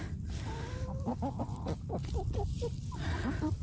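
Foraging hens clucking, a steady run of short, low calls close by.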